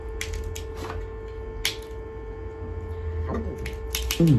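Crab leg shell clicking and crackling in a few short snaps as it is picked apart by hand, over a steady electrical hum. A short murmur of a voice a little after four seconds.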